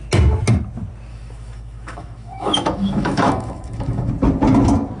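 Two sharp knocks, then the latch of an outdoor wood boiler's steel firebox door rattling and the heavy door clanking and scraping open over about two and a half seconds.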